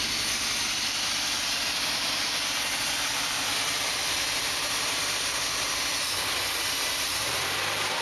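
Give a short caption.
A 1989 Chevy 1500 pickup's 350 V8 running at idle, steady.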